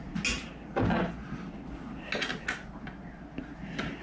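A few short clicks and knocks of quilting-frame parts being handled and fitted, with a quick cluster of sharp clicks about two and a half seconds in.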